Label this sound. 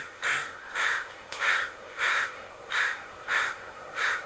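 crow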